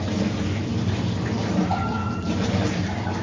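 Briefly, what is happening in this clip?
Egg sizzling in a frying pan over a gas burner, with a spatula scraping and knocking against the pan as the egg is broken up and stirred.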